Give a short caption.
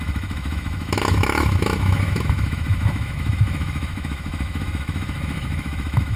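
Off-road dirt bike engines idling steadily.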